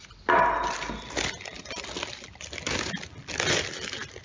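A knock about half a second in, then clear plastic wrapping crinkling in several bursts as a boxed audio interface is lifted and turned in it.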